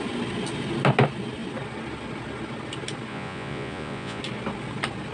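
Two sharp clacks close together about half a second in, then a few light clicks and ticks, as disassembled angle grinder parts and hand tools are handled and set down on a wooden workbench.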